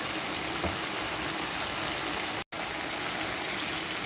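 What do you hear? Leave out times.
Chicken pieces frying in hot oil in a pan, a steady sizzle.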